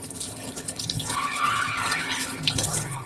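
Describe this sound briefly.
Tap water running into a stainless steel kitchen sink as shrimp are rinsed by hand in a plastic basket.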